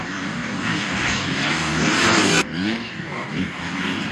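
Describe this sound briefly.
Several motocross dirt bike engines revving hard, their pitch climbing and dropping with each throttle change and gear shift.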